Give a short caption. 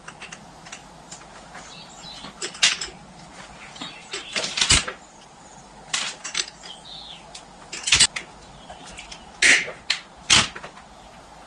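Sharp metallic clicks and taps of pliers working on a motorcycle drive chain, scattered irregularly.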